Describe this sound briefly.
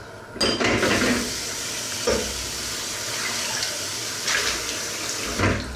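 Washing up a pan in a stainless steel sink: quiet scrubbing and light knocks.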